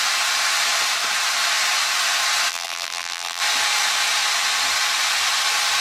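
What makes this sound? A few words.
CNC mill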